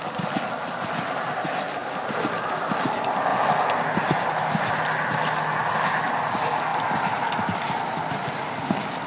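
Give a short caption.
Soft hoofbeats of an American Quarter Horse gelding on sand arena footing as it is ridden around the ring, over a steady background hiss.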